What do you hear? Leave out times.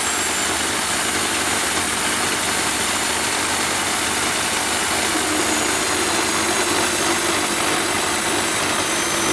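Small end mill on a lathe milling setup cutting a metal bar, with the steady whine of its drive motor and the rush of the cut.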